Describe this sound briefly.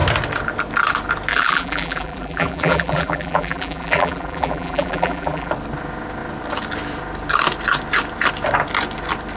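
A red fox crunching and chewing a dry rusk, in irregular runs of crisp crunches.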